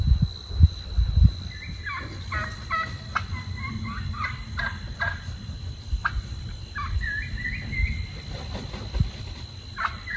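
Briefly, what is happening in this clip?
A flock of wild turkeys calling in clusters of short, quick notes that come and go several times, over a steady high tone.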